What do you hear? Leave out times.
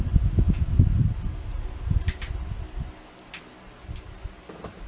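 Midea FS4040 floor fan running on its third speed.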